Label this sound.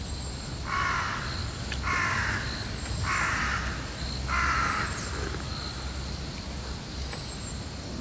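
crow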